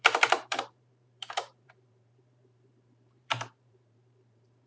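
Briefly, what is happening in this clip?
Computer keyboard keys being typed in short bursts.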